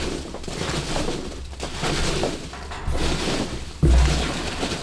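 Hands rummaging through foam packing peanuts and bubble wrap in a cardboard box: rustling and crunching that comes in surges about a second long. A dull thump about three and a half seconds in.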